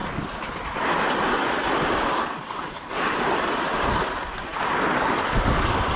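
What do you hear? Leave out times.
Skis hissing and scraping over snow on a descent, with wind rushing across the microphone.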